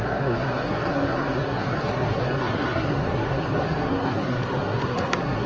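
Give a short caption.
Steady low hum of a 45-ton electric locomotive moving slowly along the yard track. Insects chirp above it in short repeated pulses.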